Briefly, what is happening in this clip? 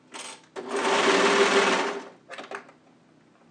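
Brother overlocker (serger) stitching a knit side seam and underarm sleeve seam in one continuous line. It runs at a steady speed in four stretches with short stops between them.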